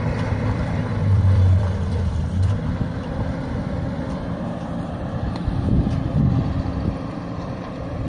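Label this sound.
pickup truck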